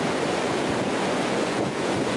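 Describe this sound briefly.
Ocean surf breaking close in and foam washing up a sandy beach: a steady, continuous rushing wash of water.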